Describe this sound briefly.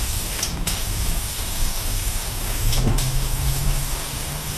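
Aerosol spray paint can hissing steadily as a coat is sprayed onto a motorcycle gas tank, over a low steady hum.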